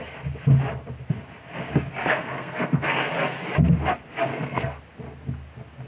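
Handling noise: a hollow plastic leg mannequin being knocked and moved while shorts are pulled off it, with fabric rustling and several thumps, the loudest about four seconds in.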